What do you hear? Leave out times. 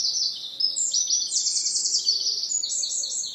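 Several wild birds singing.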